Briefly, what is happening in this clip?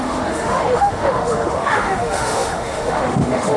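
Dogs barking at intervals among the voices of people chatting.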